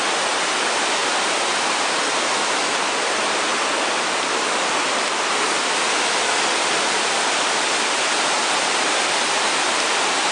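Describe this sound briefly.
Niagara River white-water rapids rushing: a steady, even noise of churning water.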